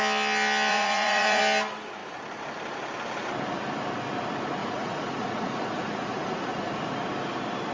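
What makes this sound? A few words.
air horn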